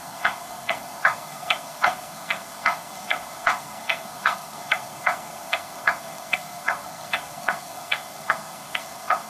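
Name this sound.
clock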